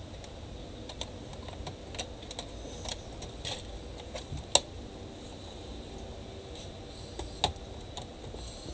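Scattered sharp plastic clicks and taps as hands press a laptop's plastic bottom case around its edges, snapping its clips into place. One click about halfway through and another a few seconds later stand out from the rest.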